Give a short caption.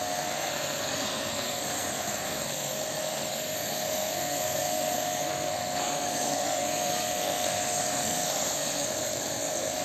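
Pressure washer running steadily, a high motor whine under the hiss of its water jet spraying an air-conditioner condenser coil.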